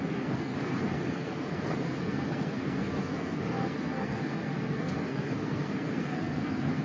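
Steady airliner cabin noise while the plane taxis after landing: the even rush of the engines and the cabin air system heard from inside.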